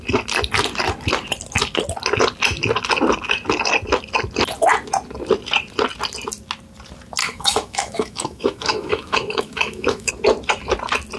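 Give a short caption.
Close-miked chewing of a mouthful of black bean noodles.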